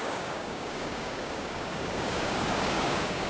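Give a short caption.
Ocean surf washing on a beach, a steady rush that swells and eases.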